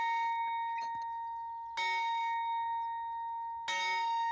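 Large bronze bell struck three times, about two seconds apart, each stroke ringing on with a steady tone that carries into the next.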